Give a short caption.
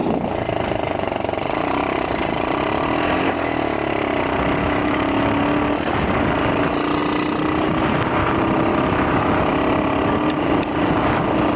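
X18 super pocket bike's small engine running while riding, its pitch drifting slowly up and down with the throttle. Wind noise rushes across the helmet-mounted microphone.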